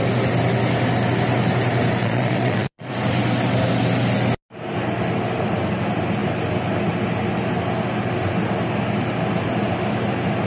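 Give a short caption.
A steady rushing, fan-like noise with a low hum underneath, cutting out for an instant several times.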